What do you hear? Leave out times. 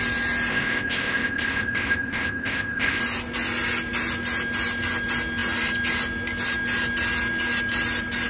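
Aerosol spray-paint can hissing in many short on-off bursts.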